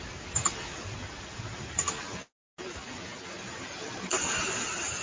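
Sharp computer mouse clicks: a quick pair about half a second in and another pair about two seconds in. A little over four seconds in, a steady hiss comes on suddenly as the presentation's recorded audio starts to play.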